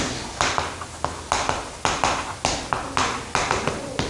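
Chalk striking and dragging on a chalkboard as words are written: a dozen or so sharp, irregular clicks.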